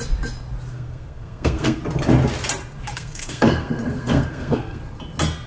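Bottle jack and steel coil return springs being handled and fitted onto a steel press base: scattered metal clinks, rattles and knocks. The loudest is a sharp knock a little after three seconds in.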